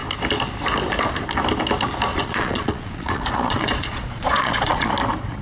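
Cardboard automaton being worked by its crank: the mechanism clacks and rattles in a quick, uneven run of small clicks and knocks, with one sharp click about two seconds in.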